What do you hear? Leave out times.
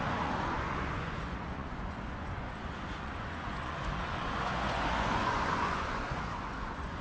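Road traffic: cars passing one after another, about six in all, each swelling and fading away over a steady low rumble.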